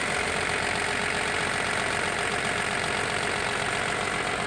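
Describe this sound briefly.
Toyota 1DZ-II diesel forklift engine idling steadily just after starting, run as a check after its air filter was cleaned and refitted.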